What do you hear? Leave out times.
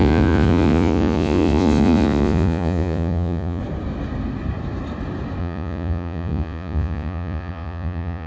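The last cars of a freight train rolling past on the rails, ending in a passenger coach, with wheels clattering over the track.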